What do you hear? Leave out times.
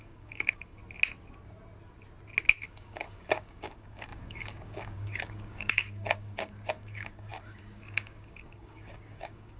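Biting and chewing of hard, dry brown chunks close to the microphone: sharp crunches and crackles in irregular clusters, over a faint low steady hum.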